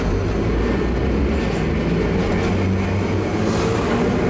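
Tosaden streetcar running, heard from inside the car: a steady low rumble of wheels on rail with a motor hum and a few faint clicks.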